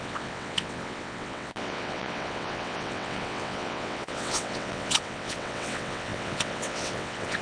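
Steady rush of a shallow river flowing over stones, with a scattering of short sharp clicks and taps, most of them in the second half.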